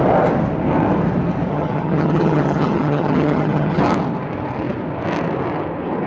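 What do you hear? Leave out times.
Jet noise of an F-15 Eagle's twin turbofan engines at high power during a display pass. It swells to its loudest.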